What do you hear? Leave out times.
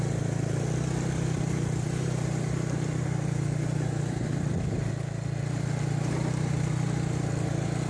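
Motorcycle engine running steadily while riding at low speed, heard from on the bike.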